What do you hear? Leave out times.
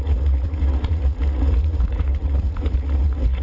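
Wind buffeting a helmet-mounted camera's microphone as a cyclocross bike is ridden over bumpy grass and dirt, a steady heavy rumble with tyre noise and frequent short rattles and knocks from the bike.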